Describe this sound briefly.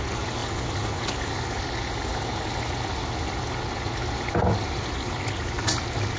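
Turon (banana spring rolls) deep-frying in oil, a steady sizzle and bubbling.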